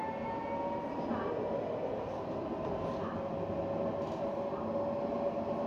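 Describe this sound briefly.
Alstom Citadis 302 tram heard from inside the saloon on the move.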